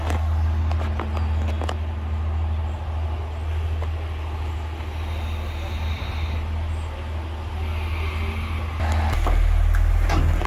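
Pacer railbus diesel engine running with a steady low drone and scattered clicks and knocks. About nine and a half seconds in it grows louder and deeper, with a cluster of knocks near the end.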